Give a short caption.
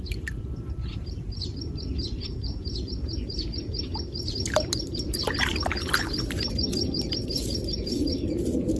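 Water splashing and sloshing as hands rinse an opened freshwater pearl mussel in shallow water, with small clicks and splashes throughout.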